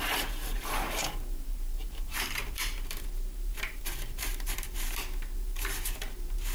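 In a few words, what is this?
plastic flexure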